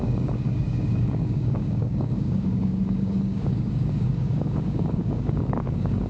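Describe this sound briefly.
Motorcycle engine running steadily on the move, its note climbing briefly a few times, with wind rushing over the microphone.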